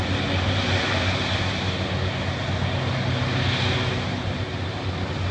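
Hovercraft's engines and air propellers running in a steady drone, with a low hum that lifts slightly in pitch about midway.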